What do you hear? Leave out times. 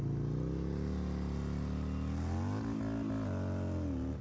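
A vehicle engine revving hard again and again.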